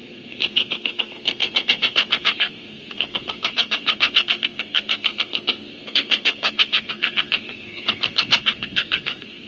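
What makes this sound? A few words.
heron chick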